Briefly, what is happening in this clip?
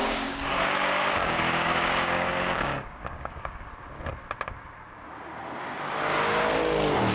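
Audi RS6 Avant C7's twin-turbo 4.0-litre V8 accelerating hard past the microphone several times. The engine note swells and drops in pitch as the car goes by.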